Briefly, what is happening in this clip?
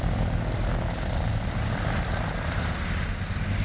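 Radial piston engines of vintage twin-engined propeller aircraft running steadily on the taxiway.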